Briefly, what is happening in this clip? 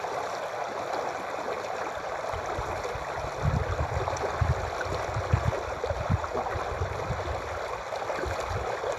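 River water flowing and rippling at the bank, a steady rushing hiss.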